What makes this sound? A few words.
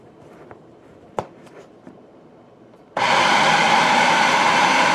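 food processor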